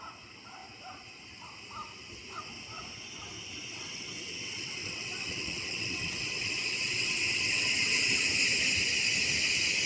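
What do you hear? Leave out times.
Caravaggio double-deck electric train drawing alongside the platform, growing steadily louder as it approaches, with a loud high-pitched squeal that wavers up and down in pitch as the carriages pass.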